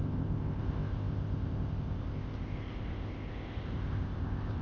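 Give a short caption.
Steady wind rush on the microphone mixed with road and traffic noise while riding along a busy city road among cars and motorbikes.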